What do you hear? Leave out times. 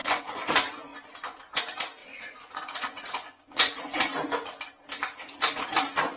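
A toilet paper holder wedged in a porcelain toilet's trap, clinking and scraping against the porcelain as it is worked by hand. The sound comes as irregular clusters of sharp clicks and knocks.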